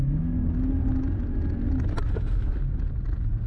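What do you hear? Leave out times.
Subaru BRZ's flat-four boxer engine heard from inside the cabin, revving up and dropping back again and again as the car is driven hard around a dirt course. A steady rush of tyre and road noise runs under it, with scattered sharp ticks.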